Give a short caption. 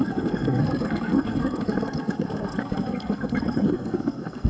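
Scuba diver breathing through a regulator underwater.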